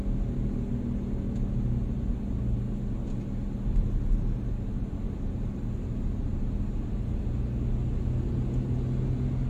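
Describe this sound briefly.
Car engine and road rumble heard from inside the cabin while driving in traffic. The engine note slowly rises and falls with speed.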